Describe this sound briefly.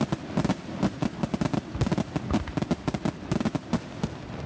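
Fireworks display.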